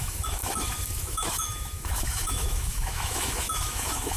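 Light metallic clinks: about six short ringing pings at uneven intervals, over a steady low rumble.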